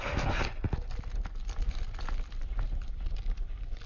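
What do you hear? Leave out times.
Wind buffeting the microphone in a snowstorm: a heavy, uneven low rumble.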